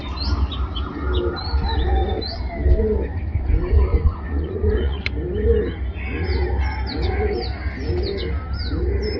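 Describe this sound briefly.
A flock of teddy pigeons cooing, with many overlapping coos repeating steadily, over high, short falling chirps from other birds. A steady low rumble runs underneath.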